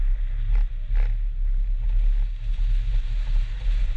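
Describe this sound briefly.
BMW 320 race car driving fast over a snow and ice track, heard through an exterior-mounted camera: a heavy, steady wind rumble on the microphone over the engine and tyre noise.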